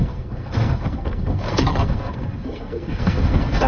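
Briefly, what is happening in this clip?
Wind rumbling on the microphone over water slapping against a small boat's hull, with knocks and splashes as a diver in a wetsuit hauls himself aboard over the gunwale.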